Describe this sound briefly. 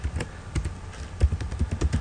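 Computer keyboard typing: a fast, irregular run of key clicks as a password is entered.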